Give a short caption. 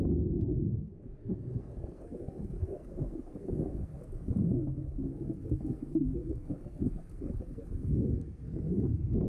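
Water sloshing and gurgling, heard muffled through a submerged action camera's waterproof housing as it moves underwater.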